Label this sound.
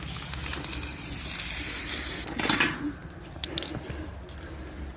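spray can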